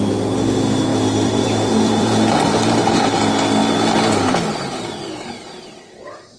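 Bosch Rotak 34 corded electric lawn mower running and cutting grass, with a few sharp ticks about two to three seconds in. About four seconds in, the motor's hum falls in pitch and fades as the blade winds down to a stop.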